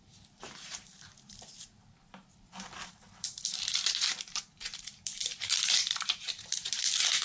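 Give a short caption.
Paper packing rustling and crinkling as hands dig through shredded paper filler and unwrap tissue paper in a cardboard box.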